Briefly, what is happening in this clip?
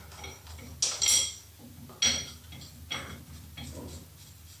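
A 13 mm spanner working the bolts that hold a metal handle bracket to a pressure washer's pump: scattered small metallic clicks and scrapes, with about five sharper ringing clinks of metal on metal.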